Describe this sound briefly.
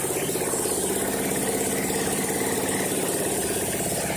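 Yerf Dog go-kart's small gasoline engine idling steadily.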